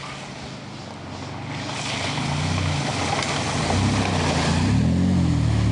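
A van's engine revving and getting louder as it drives in, its pitch rising and falling with the throttle, over a steady rushing hiss.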